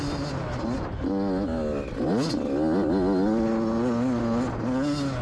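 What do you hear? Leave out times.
Yamaha YZ85 two-stroke dirt bike engine revving hard and changing gear, its pitch climbing and dropping over and over.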